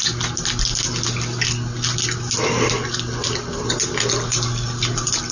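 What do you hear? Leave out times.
Vintage Sears/Emerson 'Turn of the Century' ceiling fan with a KB55 motor running at a reduced speed on a capacitor speed rig. The motor gives a faint steady low hum, and many irregular small clicks and crackles sound over it.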